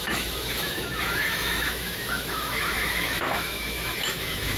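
A utensil knocking sharply against a metal saucepan three times as berries are tipped into simmering sugar syrup; the middle knock is the loudest.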